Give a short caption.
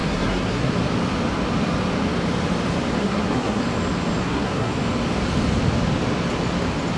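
Steady outdoor background rumble of distant city traffic.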